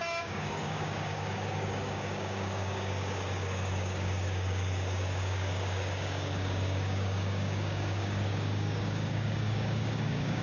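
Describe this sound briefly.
Heavy diesel truck engine running steadily under load on a climb.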